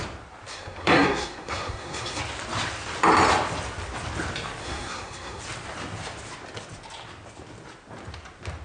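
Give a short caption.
Performers moving and scuffling on a wooden stage around a table.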